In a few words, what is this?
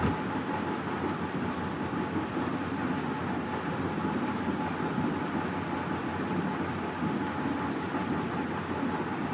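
background noise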